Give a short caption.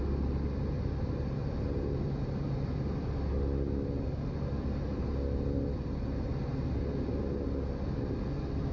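Single-engine light aircraft in cruise flight, its engine and propeller giving a steady, unbroken drone heard inside the cabin.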